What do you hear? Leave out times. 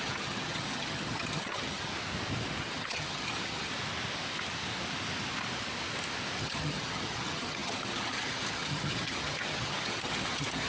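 Wood campfire crackling, with scattered sharp pops and snaps over a steady wind hiss.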